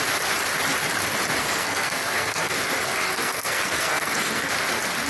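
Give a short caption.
Rain falling steadily, a soft even hiss, with a few close drops ticking sharply now and then.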